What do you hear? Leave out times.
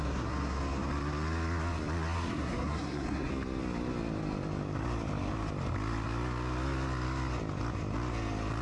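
Yamaha YFZ450R sport quad's single-cylinder four-stroke engine running under hard throttle on a dirt track, its pitch rising and falling again and again as the rider accelerates and backs off.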